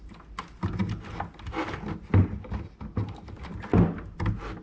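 Cables being handled and a DC power plug pushed into a connector on a light-show controller's circuit board: a run of small clicks and rustles, with louder knocks about two and a half and four seconds in.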